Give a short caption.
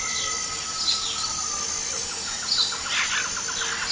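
Forest ambience of birds chirping and calling over a faint steady high hum.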